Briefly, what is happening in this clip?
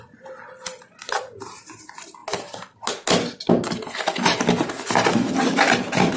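Small cardboard retail box being opened by hand.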